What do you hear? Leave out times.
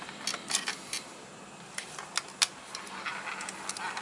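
Small plastic clicks and rattles from a hand-worked 1/34-scale die-cast front-loader garbage truck model as its arms lift a miniature dumpster and tip paper scraps into the hopper, with a few spells of paper rustling.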